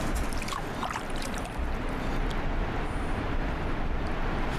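Water splashing and sloshing around a big blue catfish held in the shallows for release, several quick splashes in the first couple of seconds, over a steady loud rushing noise.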